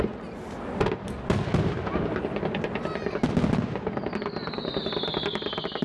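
Fireworks display: loud bangs of bursting aerial shells, several in quick succession, with rapid crackling between them. About four seconds in a long high whistle sets in, slowly falling in pitch.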